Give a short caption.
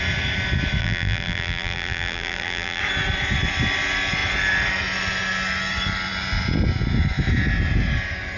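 JR Ergo .60 radio-controlled helicopter's .60-size glow two-stroke engine running in flight with its high whine.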